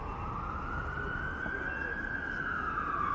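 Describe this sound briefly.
Emergency vehicle siren wailing.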